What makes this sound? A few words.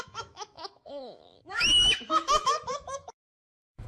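laughter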